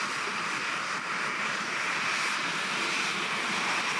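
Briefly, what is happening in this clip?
Boeing 737 jet engines running loud and steady as the airliner taxis and turns close by.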